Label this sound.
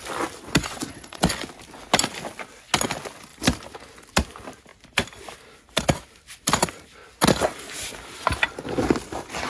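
pickaxe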